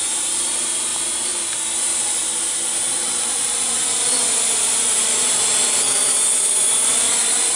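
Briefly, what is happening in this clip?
Parrot AR.Drone 2.0 quadcopter in flight: its four electric motors and propellers whine steadily, the pitch rising and falling as the motor speeds change.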